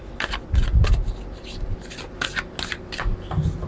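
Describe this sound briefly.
A deck of oracle cards shuffled by hand, in several short bursts of cards sliding and slapping together, with light clicks and taps between them.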